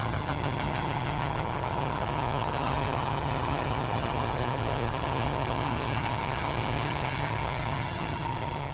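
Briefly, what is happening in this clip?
A train running past close by.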